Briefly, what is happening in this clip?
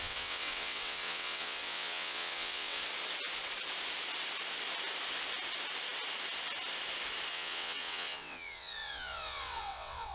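An 1800-watt electric pressure washer running: the motor and pump whine steadily over the hiss of the water jet striking concrete.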